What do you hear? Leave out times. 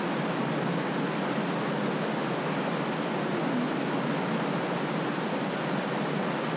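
Flowing creek water: a steady, even rushing hiss that does not change.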